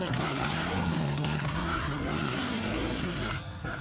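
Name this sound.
dirt bike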